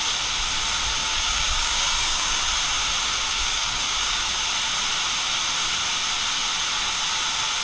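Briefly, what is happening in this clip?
Big Bradley Falls pouring over a rock face: a steady rushing hiss of falling water.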